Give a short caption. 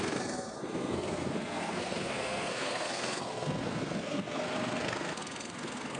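Go-kart engines running as karts drive past on the track, a loud steady drone.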